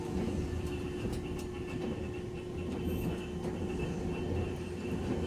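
Randen high-floor tram running on street track, heard from inside the cab: a steady low rumble of wheels and running gear with a steady hum, and a few light clicks.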